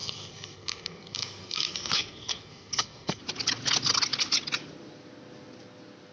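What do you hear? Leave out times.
Plastic packaging crinkling and clicking under gloved hands as a 2.5-inch SSD is unpacked from its anti-static bag and blister pack.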